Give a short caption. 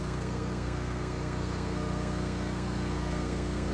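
Wolfe Ridge 28-ton high-output log splitter's engine running steadily.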